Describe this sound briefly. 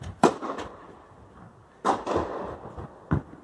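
Tennis rallies on an indoor court.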